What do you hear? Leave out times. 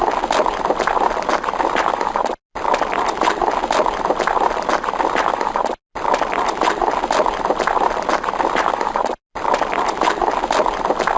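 Galloping horse hoofbeats: a fast, dense drumming of hooves.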